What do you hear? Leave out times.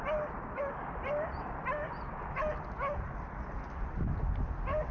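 Beagles baying in chase on a rabbit track.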